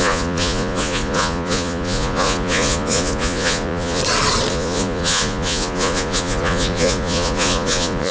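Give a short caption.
A fork mashing ripe bananas in a bowl, with quick irregular clicks and taps of the fork against the bowl and soft crushing sounds.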